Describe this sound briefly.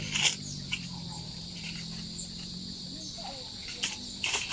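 Steady high-pitched insect chorus from the mangrove, with scattered light clicks and crackles of something being handled close by.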